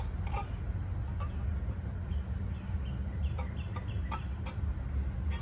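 Scattered sharp clicks and knocks of camp gear being handled over a steady low rumble, with a few faint bird chirps in the middle.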